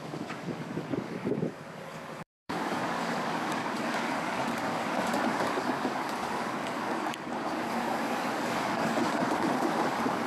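Road traffic passing at a level crossing. The sound breaks off completely for a moment about two and a half seconds in, then continues as a steady rolling rumble with occasional clicks.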